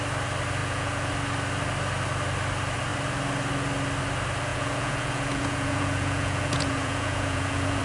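Steady low hum with a few fixed tones and a constant hiss, the background noise of a recording room and its equipment. There is one faint click about two-thirds of the way through.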